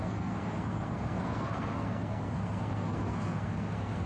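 Steady background noise: a constant low hum under an even hiss, with no distinct sounds standing out.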